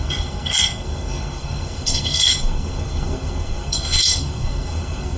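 Small metal screws clinking and tapping as they are picked up and fed through the holes of a microscope stand's base: a few separate light clicks, the loudest about three and a half seconds in.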